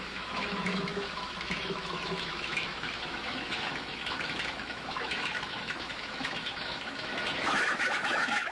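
Water running from a two-handle tub and shower faucet, opened with the main shut off to bleed the remaining pressure out of the supply lines. A steady rush that grows louder about seven seconds in.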